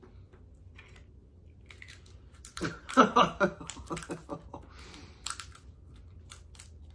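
A man's short wordless vocal reaction about three seconds in, as he reacts in disgust to the taste of a green chili hot sauce. A few faint mouth clicks and lip smacks follow.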